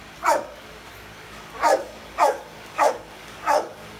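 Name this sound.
dog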